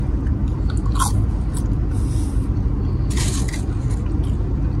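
A person chewing a mouthful of fried chicken nuggets, a few short crunchy, moist mouth noises over a low steady room hum.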